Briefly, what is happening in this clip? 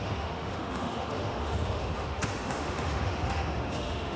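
Badminton rally on a wooden hall floor: sharp racket hits on the shuttlecock and short squeaks of shoes.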